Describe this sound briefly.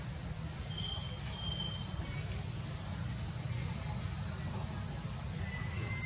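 Steady high-pitched insect chorus droning without a break, over a low steady rumble.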